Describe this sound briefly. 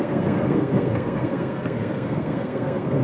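Steady, even rumble of a vehicle travelling along a gravel road: tyre and road noise with no distinct engine note.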